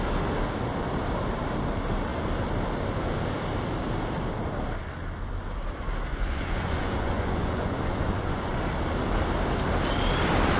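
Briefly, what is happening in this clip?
Wind rushing over the microphone of a camera mounted on a hang glider in flight.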